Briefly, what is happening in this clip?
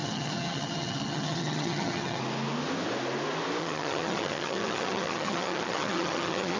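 Mini Unlimited pulling tractor's supercharged engine running at a steady low speed.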